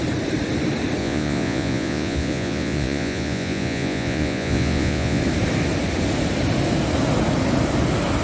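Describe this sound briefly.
Ocean surf breaking and washing up the beach.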